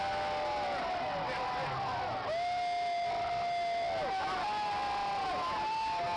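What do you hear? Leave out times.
Loud crowd cheering and shouting, with many voices holding long, high yells that overlap one another.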